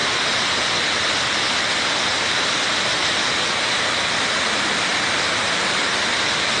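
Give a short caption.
A rain-swollen waterfall with a heavy flow of water falling and rushing over rocks, steady and loud.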